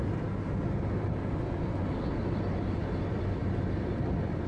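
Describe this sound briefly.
Steady road and engine noise heard inside a car's cabin as it travels at speed along an expressway, a continuous rumble with a low hum underneath.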